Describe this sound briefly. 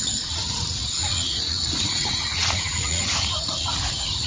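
Chickens.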